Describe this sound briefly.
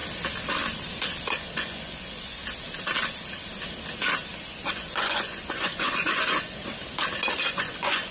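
Sliced onions sizzling in hot oil in a metal pot, a steady high hiss, while a metal spoon stirs them, clinking and scraping against the pot.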